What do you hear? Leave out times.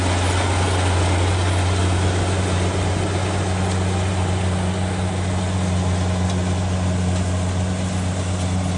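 Kubota DC-70 rice combine harvester running steadily as it cuts and threshes rice.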